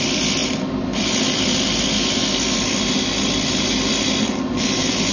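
A 775 ball-bearing DC motor, the 'for fan' version, running unloaded on 12 V with a steady high whirr. The whirr cuts out briefly twice, about a second in and near the end.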